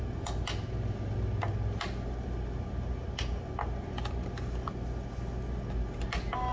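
Several sharp plastic clicks as the buttons on a small battery-powered evaporative air cooler fan are pressed. Near the end a faint steady whine and low hum start as its fan motor begins running.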